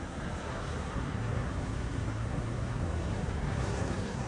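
Steady low rumble of a motor vehicle engine in nearby traffic, swelling slightly about halfway through.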